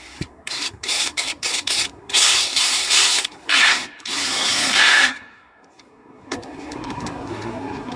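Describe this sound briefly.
DeWalt cordless drill boring a small pilot hole into blue-painted metal, throwing off shavings.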